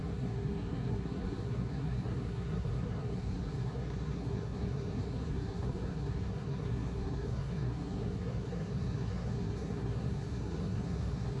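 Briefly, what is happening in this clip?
Pressure washer running steadily at a constant loud level while concrete is being cleaned.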